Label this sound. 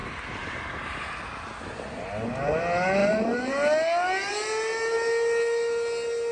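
warning siren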